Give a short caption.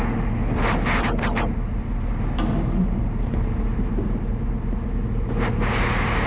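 A vehicle engine running steadily at idle.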